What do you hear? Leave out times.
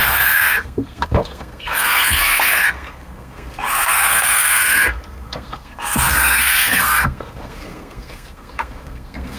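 Barn owl hissing defensively.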